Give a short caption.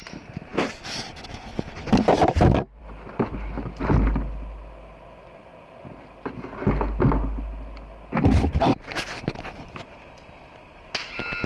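Electric pump motor of an OMC Evinrude/Johnson two-wire power trim and tilt unit running on the bench, driving the ram.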